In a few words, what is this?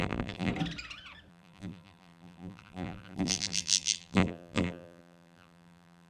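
budgerigar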